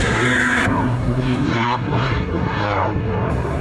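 Classic twin-shock motocross bike engines racing, the note rising as a rider accelerates out of the corner and then wavering as the throttle is worked.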